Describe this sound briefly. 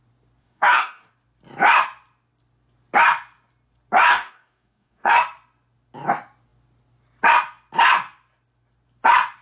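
Miniature pinscher barking repeatedly at his own reflection in a mirror.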